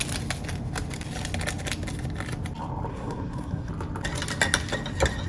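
A small paper packet torn open and crinkled, then hot water poured from an electric kettle into a ceramic mug, and a metal spoon clinking against the mug while stirring near the end.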